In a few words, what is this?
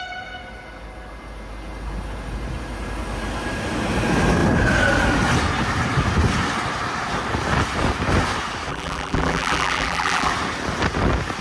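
freight train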